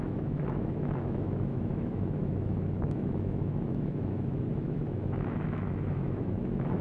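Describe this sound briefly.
Steady drone of aircraft engines.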